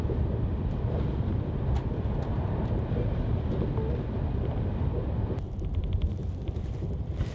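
High-speed train running, heard from inside the passenger carriage as a steady low rumble, with a few light clicks.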